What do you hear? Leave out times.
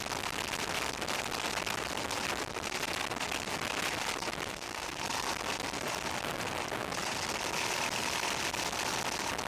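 A motorcycle cruising at steady speed on an open road, heard mostly as steady wind rush on the bike-mounted camera's microphone, with the engine running beneath. The recording is harsh and overdriven because the camera's sound level was set too high.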